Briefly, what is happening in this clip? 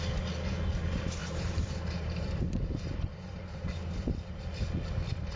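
An engine running at a steady low hum.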